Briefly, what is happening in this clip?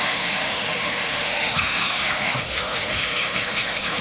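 Canister vacuum cleaner running with a steady motor whine and a rush of air through the hose, as it is worked over car footwell carpet. Frequent small clicks and rattles run through it.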